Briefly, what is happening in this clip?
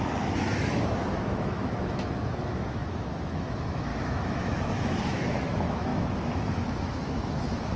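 Steady city road traffic, with vehicles swelling past one after another.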